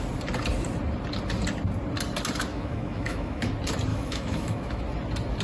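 Typing on a computer keyboard: irregular key clicks, some in quick runs, over a low steady hum, with one louder low knock a little over one and a half seconds in.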